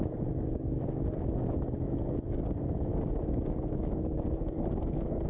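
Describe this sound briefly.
Wind buffeting the microphone of a camera on a moving motorcycle, a steady low rumble, with the bike's engine running at a steady cruise underneath.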